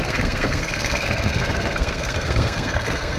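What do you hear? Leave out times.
Small fishing boat's engine running, faint and steady, under a haze of wind and water noise.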